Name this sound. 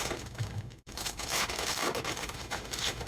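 foil wrapper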